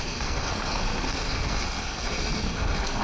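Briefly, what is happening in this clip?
Propain Tyee mountain bike descending a dirt trail fast, heard from a camera on the rider: tyres rolling over dirt, the bike rattling over bumps, and wind rushing over the microphone.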